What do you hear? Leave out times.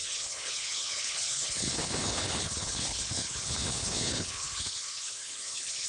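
Welding arc crackling and hissing as a steel plate is welded into a cut in a truck frame.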